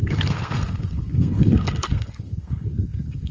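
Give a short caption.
Shallow lake water sloshing and splashing around a person wading and feeling along a fishing net with his hands under the water, over a low rumble.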